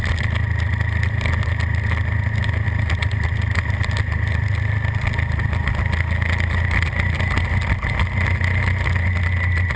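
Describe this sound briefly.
Suzuki SV650's V-twin engine running hard at race speed, its note fairly steady throughout, under heavy wind rush on the bike-mounted camera's microphone.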